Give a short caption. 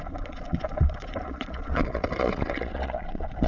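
Underwater sound picked up by a diver's camera: water swishing and gurgling around the housing, with a deep rumble and frequent sharp knocks from handling the spear and fish.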